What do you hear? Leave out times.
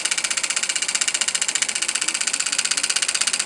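Elmer's #8 Scotty model steam engine running steadily on compressed air at about 10 PSI: a fast, even, hissing rhythm that holds the same speed throughout.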